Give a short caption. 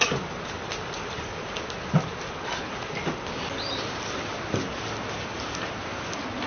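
Light rain pattering steadily, with scattered sharp drips and ticks.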